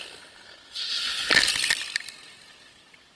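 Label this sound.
mountain bike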